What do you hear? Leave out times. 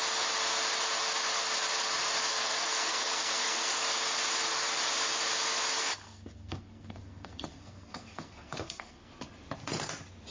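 Electric drill running steadily with a motor whine, its bit boring into plywood.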